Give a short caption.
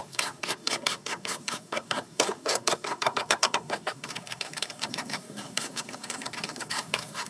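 A fast, steady run of sharp mechanical ticks for most of the stretch.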